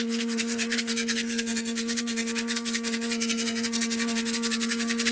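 A handheld ritual rattle shaken rapidly and evenly without pause, over a single steady held tone.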